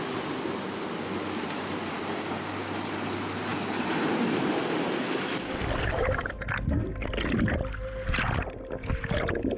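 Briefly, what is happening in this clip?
Rough sea surf washing over rocks, with wind on the microphone.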